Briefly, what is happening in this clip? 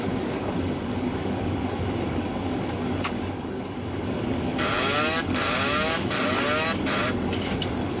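Steady rush of airflow and engine noise in a Boeing 737 cockpit on final approach.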